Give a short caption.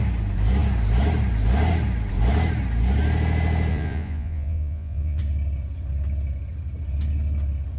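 Off-road Jeep engine revving up and down over and over as it crawls the trail.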